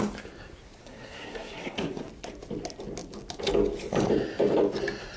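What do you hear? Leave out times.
Plastic wiring-harness connector plugs on a 1988 Ford Bronco's tailgate harness being worked and pulled apart by hand.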